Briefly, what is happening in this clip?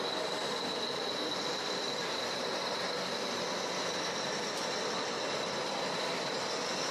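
Radio-controlled hydraulic construction models running: a steady high whine of pumps and small motors over a constant hiss.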